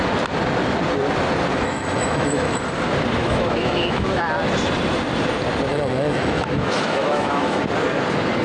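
Steady traffic noise with indistinct voices, with a few sharp clicks, one under half a second in and two more in the second half.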